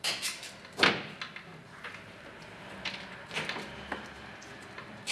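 Hand tools snipping and clicking on the end of a 10 amp electrical cable as it is cut and readied for stripping: a string of short, sharp clicks and scrapes, the loudest about a second in.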